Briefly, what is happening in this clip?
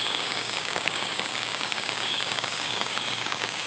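Steady rain falling, with scattered sharper drops.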